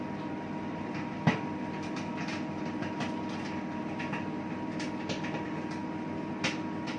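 Sharp microwave oven running steadily with a hum while heating cheese into crackers, with scattered sharp pops and ticks, the loudest about one and a half seconds in and again about six and a half seconds in.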